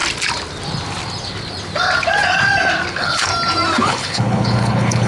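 A rooster crowing once, about one and a half seconds in, its call ending in a falling note. A couple of sharp clicks come just before it, and a steady low hum starts about four seconds in.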